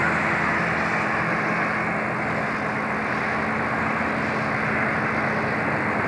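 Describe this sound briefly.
Three 81 class diesel-electric locomotives, each with an EMD two-stroke V16, hauling a coal train as they approach.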